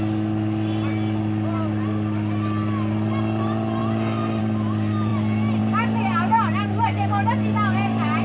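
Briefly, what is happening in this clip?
Off-road Nissan 4x4's engine held at steady high revs as it crawls up a near-vertical dirt climb.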